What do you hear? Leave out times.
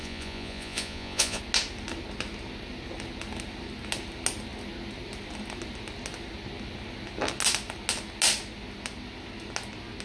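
Poblano pepper skin crackling and popping in irregular sharp clicks as it blisters and chars over an open gas burner flame, over the burner's steady low rush.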